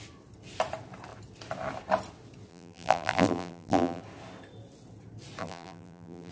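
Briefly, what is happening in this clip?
Hand kneading crumbly flour-and-semolina dough in a plastic bowl: irregular rubbing and squishing, with scattered light knocks and clinks.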